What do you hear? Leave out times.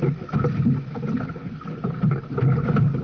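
Wind buffeting the action camera's microphone aboard a small boat on choppy sea, in quick uneven gusts, with water slapping against the hull and a steady high hum underneath.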